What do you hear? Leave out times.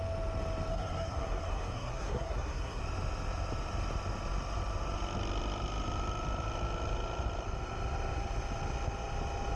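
BMW R 1200 GS flat-twin engine running at a steady cruise, mixed with heavy wind rush on the microphone behind the windscreen.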